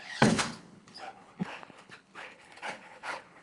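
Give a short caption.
Large dog whining and whimpering in short rising-and-falling cries, with panting, excited at its owner coming home.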